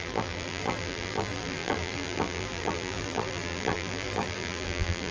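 GarageBand's metronome clicking at 120 beats per minute, two clicks a second with a louder click on the first beat of each four-beat bar; it stops about four and a half seconds in. This metronome click is the 'clipping sound' that the video sets out to remove from recordings.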